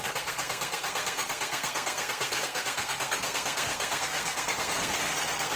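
Flywheel-driven mechanical punch press punching small holes in a brass plate as the plate is turned under the punch: a fast, even rattle of metal strokes, several a second.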